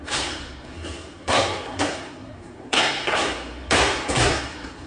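Oven door and metal baking tray being handled: about six short knocks and scrapes, with the door shut near the end, over a steady low hum.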